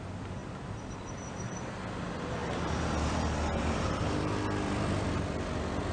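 Airliner's engines at takeoff power during the takeoff roll, a steady rumble that swells about one and a half to two and a half seconds in as the aircraft comes closer and lifts off.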